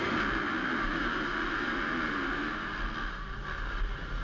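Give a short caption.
Motocross bike engine racing hard, heard close up from a camera on the bike.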